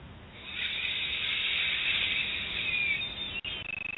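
A soft, deep in-breath close to the microphone, a steady airy hiss lasting about three seconds, taken as the first breath of a guided meditation.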